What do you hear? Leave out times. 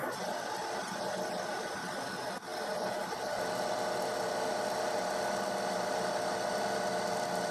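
TOS SN63B gear-head lathe running under a turning cut, a carbide insert taking a heavy cut on a steel wheel hub, with a steady machine hum and the hiss of chips.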